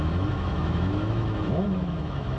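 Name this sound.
race car engine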